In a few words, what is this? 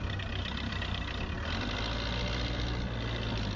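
backhoe loader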